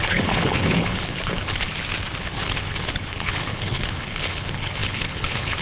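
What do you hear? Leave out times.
Burning reeds crackling steadily.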